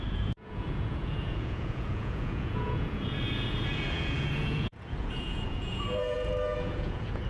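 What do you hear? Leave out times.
City road traffic running steadily, with vehicle horns honking in short toots several times.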